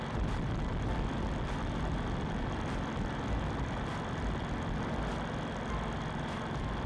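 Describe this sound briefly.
Motorcycle running at road speed, engine and wind noise heard from on the bike, steady throughout, while riding through a road tunnel.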